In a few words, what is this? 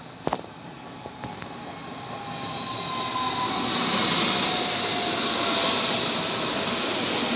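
train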